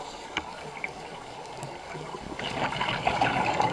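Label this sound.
scuba regulator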